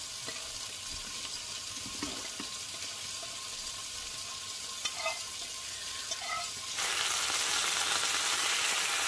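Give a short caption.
Lamb shoulder chops sizzling as they sear in a frying pan, a steady hiss with a few light clicks of a utensil against the pan.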